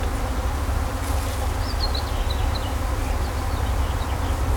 In den Reben, Kallstadt, Deutschland - In Kallstadt summen die Bienen
Natur, Weinreben, Bienen summen, Vögel singen, Fahrgeräusche von Straße, Land
Landkreis Bad Dürkheim, Rheinland-Pfalz, Deutschland